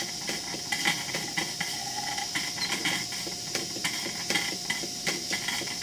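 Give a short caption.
Model steam plant running on steam: a beam engine and a hypocycloidal engine clicking rapidly and irregularly from their moving parts over a constant hiss of steam.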